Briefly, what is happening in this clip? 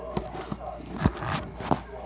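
Handling noise from a phone being picked up and moved close to the microphone: scattered knocks, scrapes and rustling.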